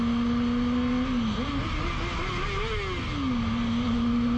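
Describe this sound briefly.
Sport bike's engine humming at a steady high pitch at freeway speed, with wind and road noise rushing past.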